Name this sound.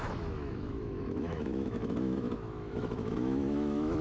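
dirt bike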